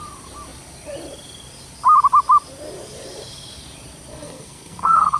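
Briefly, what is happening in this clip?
Zebra dove (perkutut) cooing.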